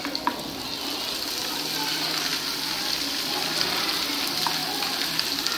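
A homemade model vacuum cleaner's electric motor and fan running steadily, a continuous hiss of rushing air over a faint low hum, with a sharp click about half a second in.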